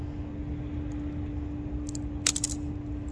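Thin ice on a frozen puddle cracking under a shoe: a few sharp cracks a little after one and a half seconds in, then the loudest crackle near the end as the sheet breaks. A steady low hum runs underneath.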